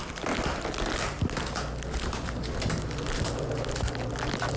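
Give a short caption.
Footsteps going down wooden stairs and along a hallway floor, mixed with rustling and knocks from a hand-held phone being carried.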